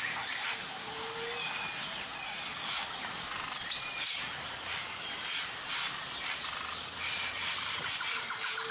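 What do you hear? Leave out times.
Outdoor nature ambience of birds chirping and tweeting over steady insect calls.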